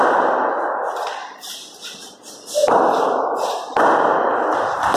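Indoor cricket: four sharp knocks of bat and ball on a hard floor. They fall at the start, about three seconds in, at four seconds and near the end, over a background din that drops away for a moment in the middle.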